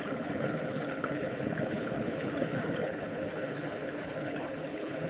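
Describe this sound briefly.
Scuba diver breathing through a regulator, heard from an underwater camera housing: a steady low rumble of water noise.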